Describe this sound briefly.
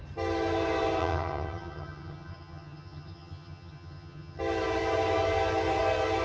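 Approaching train's locomotive air horn sounding a chord in three blasts.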